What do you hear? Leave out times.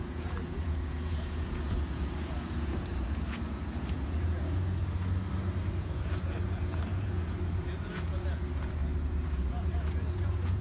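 A steady low rumble with people talking faintly underneath.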